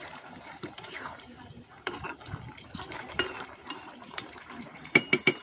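A metal ladle scraping and clinking against a steel kadai as a simmering vegetable curry is stirred, with a quick run of louder clinks about four and a half seconds in that ring briefly.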